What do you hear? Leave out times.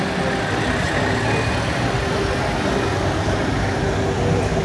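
Traffic on a rain-wet city street: vehicles driving past with tyres hissing on the wet road and a steady engine hum underneath, with voices in the background.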